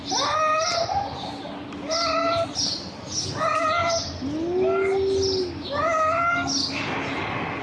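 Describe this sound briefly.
Two stray cats in a standoff, yowling.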